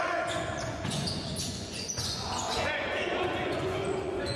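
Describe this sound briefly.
Basketball bouncing on a hardwood gym floor, with shoes on the court and players' voices, all echoing in a large hall.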